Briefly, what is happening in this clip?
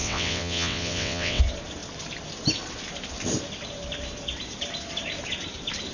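Birds chirping with many small calls, over a steady background.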